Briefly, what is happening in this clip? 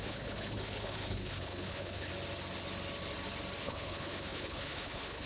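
Kramer Allrad wheel loader's diesel engine running steadily while the loader works in a pile of loose barley.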